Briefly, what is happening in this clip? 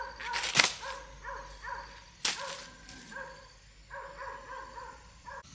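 Taro plants being pulled up by hand: soil and leaves rustling, with scattered sharp clicks and snaps of stalks.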